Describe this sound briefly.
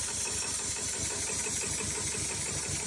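HighTex 7273CNC heavy-duty programmable pattern sewing machine stitching stiff winch-strap webbing with very thick thread: a fast, even rhythm of needle strokes that runs on steadily.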